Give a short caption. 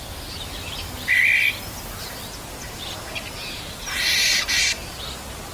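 A bird calling.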